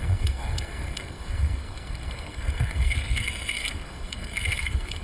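Wind rumble on the microphone with a few faint sharp clicks and two short rattling bursts about two and a half and four and a half seconds in: distant airsoft guns firing.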